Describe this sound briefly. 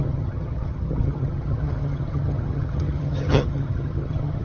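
Steady low rumble of wind buffeting the microphone beside choppy water, with a few light clicks from hands handling the fishing line and rig.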